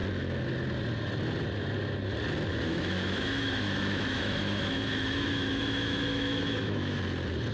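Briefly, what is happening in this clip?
Big-block dirt modified's V8 engine at racing speed under load.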